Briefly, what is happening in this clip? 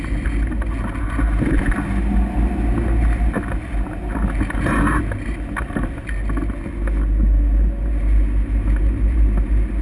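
Wind buffeting the microphone of a camera mounted on a hang glider in flight: a steady low rumble of rushing air, with a few brief louder gusts.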